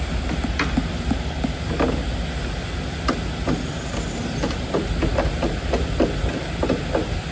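Scattered light clicks and ticks, several a second, of hands working stripped wire ends into the breaker terminals inside a metal electrical panel.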